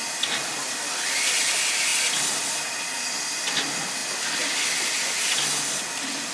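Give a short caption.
Steam locomotive venting steam.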